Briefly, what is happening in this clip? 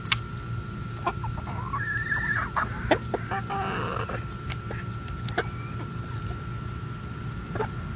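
Hens clucking softly now and then, with sharp little clicks of beaks pecking at grapes and ice in a foil pan.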